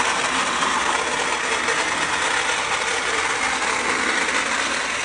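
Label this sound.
toy train locomotive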